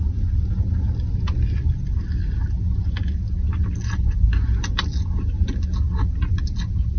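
A person chewing a large burger with the mouth closed: quiet, irregular wet clicks and smacks of chewing over a steady low hum.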